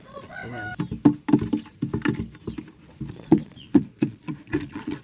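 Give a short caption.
Chickens clucking.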